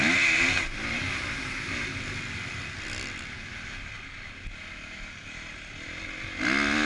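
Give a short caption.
Honda CRF450 motocross bike's single-cylinder four-stroke engine, heard from a camera mounted on the bike, revving up and dropping back again and again as it is ridden around a dirt track. It makes several hard pulls that rise in pitch.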